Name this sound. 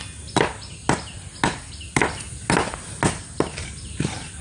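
hammer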